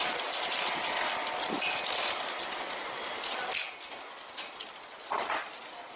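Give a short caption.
Yellow polyester farm wire scraping and rustling as it is pulled and knotted around a metal pole, with many small clicks.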